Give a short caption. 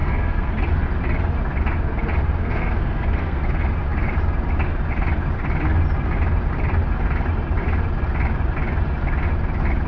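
Voltas forklift's engine running steadily while the truck manoeuvres.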